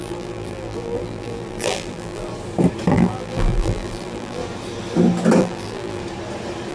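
Knocks and thumps of a kitchen cupboard door being opened and closed below the counter, several in quick succession, the loudest near the middle and again near the end, over a steady low hum.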